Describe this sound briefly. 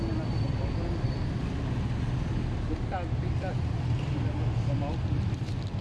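Steady low rumble of street traffic.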